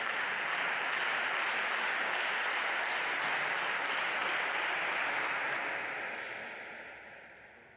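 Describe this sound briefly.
Spectators applauding steadily after a point.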